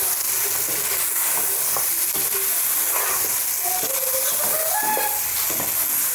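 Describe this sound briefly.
Chicken pieces sizzling in hot oil in a nonstick pot as they are stirred and tossed with a wooden spatula to mix in dry spices. A steady sizzle runs under occasional scrapes and knocks of the spatula against the pot.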